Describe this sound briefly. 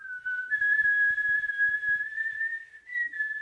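A person whistling a slow tune in long held notes that step and slide between pitches, with short breaks between phrases.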